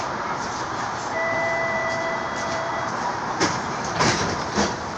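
Streetcar interior: the car's steady running hum, with a held beep on two pitches for about two seconds. Four sharp knocks follow in the last two seconds.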